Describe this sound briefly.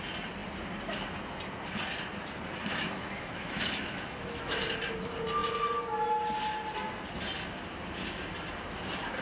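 Freight train of container flat wagons rolling past, its wheels clicking over rail joints.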